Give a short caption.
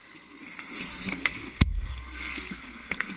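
Ice hockey play heard from inside the goal: skate blades scraping and carving the ice, with sharp knocks and low thumps from sticks, puck and the goalie's pads around the net.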